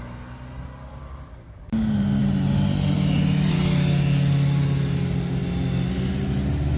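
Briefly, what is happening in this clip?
Motorcycles riding through a hairpin bend in turn, first a Suzuki sportbike. Each engine drops in pitch as it slows into the bend and rises as it accelerates out.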